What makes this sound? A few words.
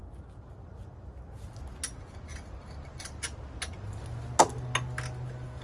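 hammer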